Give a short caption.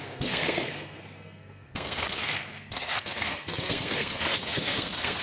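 Firework compound cake firing: rapid pops and bangs in quick succession, with crackling stars.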